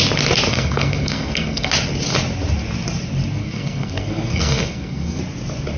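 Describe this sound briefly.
Plastic wrapping of a large diaper pack crinkling and crackling under a toddler's picking fingers, in irregular spells with a few sharp ticks.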